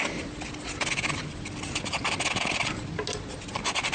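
Small wooden wedges being hand-sanded with a flat abrasive pad, to take off their sharp edges. Quick, short rasping strokes come in runs, with brief pauses.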